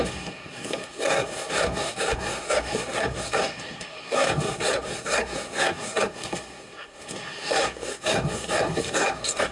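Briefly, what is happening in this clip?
Chris Reeve Sebenza 21 knife, with an S35VN steel blade, shaving curls off a wooden board in repeated strokes.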